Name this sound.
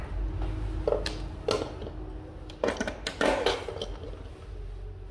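clock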